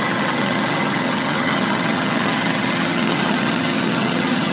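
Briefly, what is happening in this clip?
Crickets chirping steadily, with a few scattered clicks and knocks.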